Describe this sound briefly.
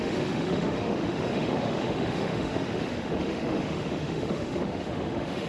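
White Pass narrow-gauge train running on the track.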